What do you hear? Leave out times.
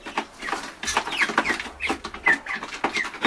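A flock of young chickens and a chick calling without a break: many short, falling chirps overlapping one another.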